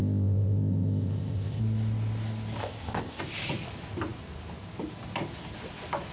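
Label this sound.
music drone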